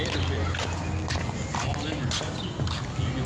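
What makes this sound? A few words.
footsteps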